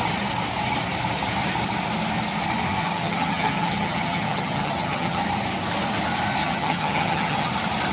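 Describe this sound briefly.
Drag-car engines idling steadily, a 1969 Chevrolet Chevelle's among them, with no revving.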